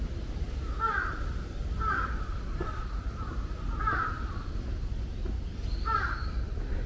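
A crow cawing four times, short harsh calls spaced a second or two apart, over a faint steady outdoor background.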